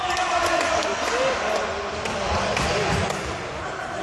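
Futsal ball knocking sharply and repeatedly on a wooden sports-hall floor, under a steady wash of children's and spectators' voices in the hall.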